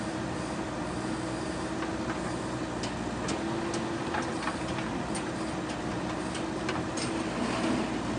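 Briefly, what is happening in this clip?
JCB 3DX backhoe loader's diesel engine running steadily under hydraulic load while the backhoe arm digs, with a steady hum.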